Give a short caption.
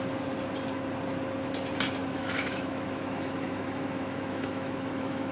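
Steady electric hum from the cooktop heating a pan of uttapam, with a few short sharp clicks or taps.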